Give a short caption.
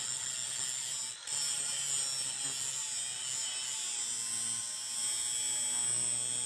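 Handheld angle grinder running against a steel machete blade, grinding its edge: a steady high whine with grinding noise, broken by several brief gaps.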